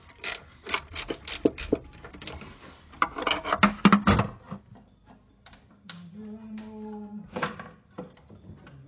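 A ratcheting box wrench clicking rapidly and unevenly as it turns a 13 mm master cylinder mounting bolt. The clicking stops about halfway through.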